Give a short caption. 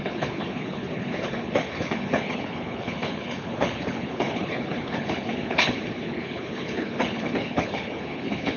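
Passenger train coaches rolling past with a steady rumble, their wheels clicking irregularly over rail joints.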